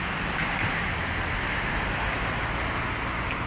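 Outdoor airfield ambience: a steady low rumble with an even hiss, and a brief sharp click just under half a second in.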